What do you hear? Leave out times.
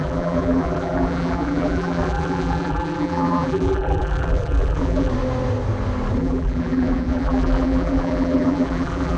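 BMW E46 M3's S54 straight-six engine, heard from inside the stripped cabin, pulling hard.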